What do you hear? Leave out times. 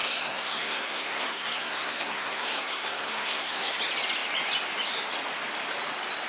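A soft, steady water hiss with small songbirds chirping and trilling on and off over it: a nature soundscape.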